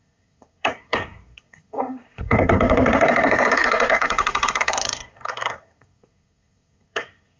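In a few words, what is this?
door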